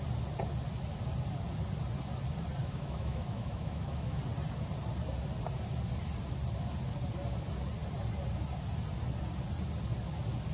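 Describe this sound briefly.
A steady low background rumble with a couple of faint clicks.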